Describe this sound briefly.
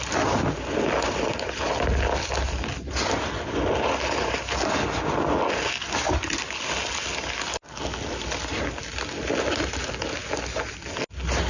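Soft gym chalk and cornstarch being crushed: a dense, crunchy crackle with frequent sharp cracks, broken by a few brief gaps.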